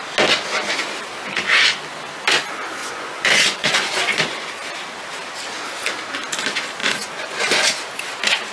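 Metal tips of a circular knitting needle clicking against each other as stitches are knitted, with soft rubbing and rustling of yarn and hands. A few sharp clicks come in the first half, the loudest about three seconds in.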